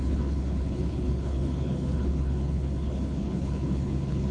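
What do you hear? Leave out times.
NOAA Hurricane Hunter aircraft's engines running steadily in flight, heard as a loud, constant deep drone inside the cabin.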